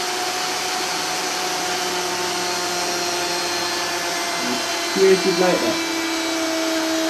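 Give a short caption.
Corded electric drill running steadily with a whine while its bit bores a hole through the wall of an inch-and-a-half PVC pipe.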